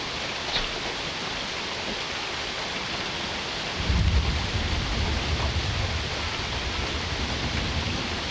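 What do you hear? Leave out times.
Steady rain falling.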